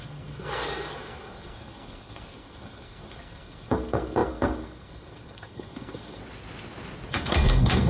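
Knocking on a door: about four knocks some four seconds in, then a louder, quicker round of knocks near the end. A low rumble of thunder and rain rises with the second round.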